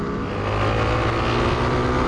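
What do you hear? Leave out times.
Honda XR250 Tornado's single-cylinder four-stroke engine heard onboard under hard track riding, its revs rising and falling again and again through gear changes and corners.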